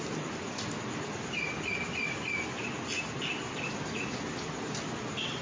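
Parrot chirping: a quick run of about nine short, even chirps over a few seconds, then one higher chirp near the end, over a steady background hiss.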